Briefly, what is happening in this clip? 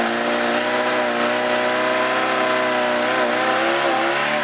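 Peugeot 205 diesel engine being started on ether, with its glow plugs dead.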